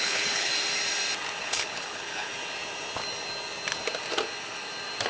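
Small electric air pump running with a steady whine, inflating an air mattress, with a few light clicks and knocks as it is handled.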